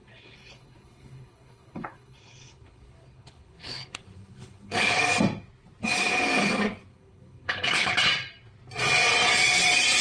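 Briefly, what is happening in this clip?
Steel jack stand scraping and dragging across a concrete floor as it is pulled out from under the car: a few faint clicks.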